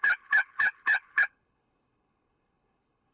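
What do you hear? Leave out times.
Turkey call worked by a hunter.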